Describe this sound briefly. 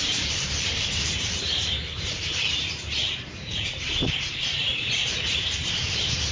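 A small group of budgerigars chattering and warbling in a dense, scratchy stream.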